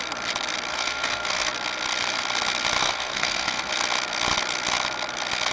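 Steady road and wind noise of a car travelling at motorway speed, heard from inside the cabin, with the engine running underneath.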